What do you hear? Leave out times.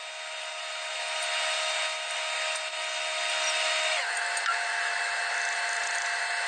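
Angle grinder running steadily against the steel trommel drum, grinding out and blending cracks before welding.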